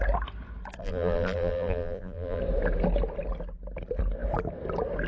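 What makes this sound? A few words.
snorkel breathing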